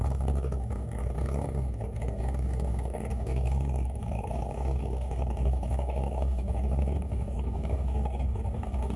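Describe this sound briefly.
Supercharged V8 of a tubbed pro street muscle car running at a loud, steady idle, a deep rumble with no clear revs.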